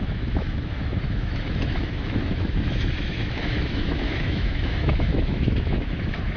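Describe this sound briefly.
Steady wind noise buffeting the camera microphone on a bicycle riding at about 32–45 km/h, over the rumble of its tyres on a dirt and gravel forest track.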